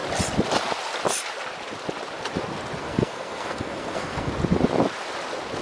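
Sea waves washing and splashing against concrete breakwater blocks, in short irregular splashes over a steady rush of surf, with wind buffeting the microphone.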